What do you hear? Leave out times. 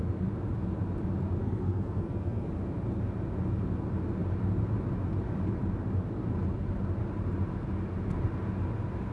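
Steady low rumble of a car being driven, heard from inside the cabin: engine and tyre noise, with a hiss from the tyres on a wet road.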